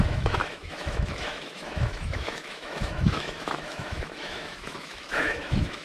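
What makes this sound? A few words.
breathing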